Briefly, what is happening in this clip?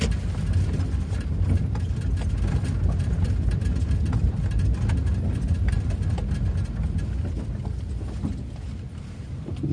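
Car running along a rough road, heard from inside the cabin.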